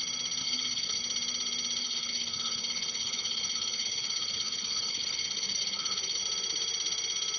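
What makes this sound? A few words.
level crossing bell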